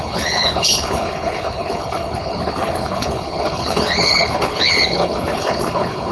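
A bird chirping faintly: three short, arched chirps, one about half a second in and two close together around four and five seconds. A sharp click sounds just before one second, over a low steady hiss.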